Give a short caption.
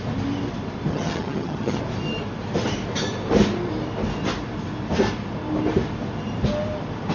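Mangala Express passenger coach running along the track: a steady rumble broken by irregular clanks and clicks of the wheels over rail joints, with a few short faint squeaks.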